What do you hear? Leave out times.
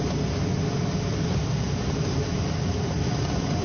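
Steady, loud rumble of rushing air around a glider's cockpit in flight, buffeting the microphone.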